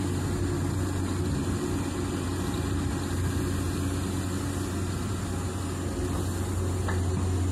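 Steady low drone of an engine running at a constant speed, with no change in pitch. A couple of faint clicks sound near the end.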